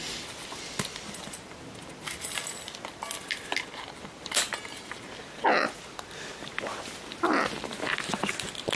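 Scarlet macaws eating seeds from steel bowls: scattered sharp clicks and crunches of beaks on seed and metal, with two short loud calls about five and seven seconds in, the first the loudest.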